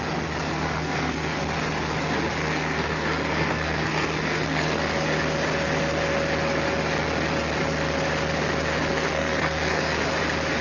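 ALCO diesel locomotive engine running steadily at low power as the locomotive creeps toward the coach to be coupled, with a faint steady whine joining about halfway through.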